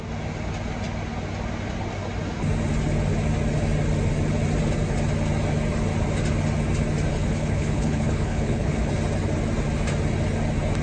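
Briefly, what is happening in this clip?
Truck engine running steadily on the road.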